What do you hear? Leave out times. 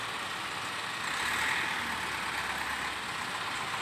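Steady motor vehicle engine noise.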